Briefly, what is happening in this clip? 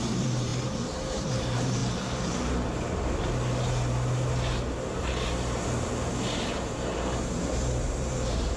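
Automatic car wash heard from inside the car's cabin: a low rumble of machinery and water.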